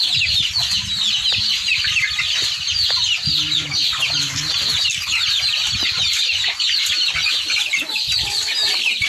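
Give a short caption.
Young chickens and chicks peeping continuously, many high, short, downward-sliding cheeps overlapping.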